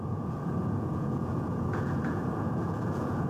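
Steady low rumbling background noise, with two faint clicks about one and a half seconds in.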